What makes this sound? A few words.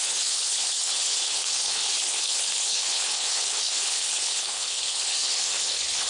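frying patty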